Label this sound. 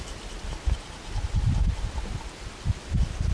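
wind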